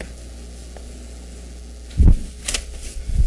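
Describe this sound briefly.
Steady low electrical hum under faint, scattered ticks of writing on the board.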